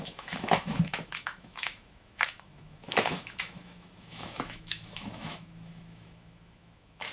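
Plastic packet of dried green split peas being handled, crinkling and crunching in a string of irregular crackles that die away near the end.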